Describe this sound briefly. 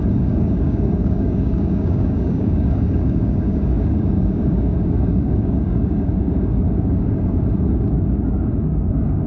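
Steady low rumble of a Ryanair Boeing 737 heard from inside the cabin as it rolls along the runway after touchdown: engine noise and tyres on the runway, with a faint steady hum above it.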